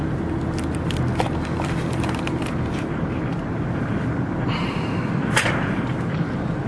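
Road and engine noise inside a moving car's cabin, a steady hum, with a run of small clicks and knocks about one to three seconds in and a sharper knock about five and a half seconds in.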